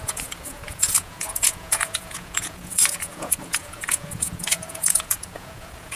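Scattered light metallic clicks and clinks of a jaw-type bearing puller being handled and fitted over the worn bearing on a water pump motor's armature shaft, the sharpest click about two and a half seconds in.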